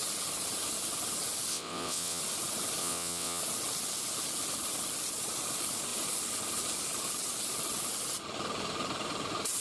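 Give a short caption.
HVLP spray gun (3M Performance Spray Gun, 1.4 mm tip) hissing steadily as it sprays single-stage urethane paint. The hiss cuts off briefly several times as the trigger is let off between passes.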